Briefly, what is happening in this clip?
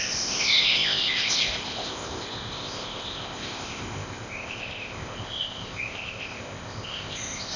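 Woodland birds singing, in repeated short bursts of chirps and warbles over a faint outdoor background.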